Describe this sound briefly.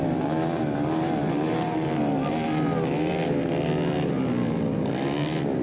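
Engines of small motocross bikes revving up and down, several overlapping, their pitch rising and falling as they ride the mud.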